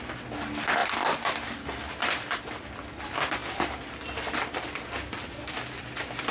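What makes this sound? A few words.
bubble wrap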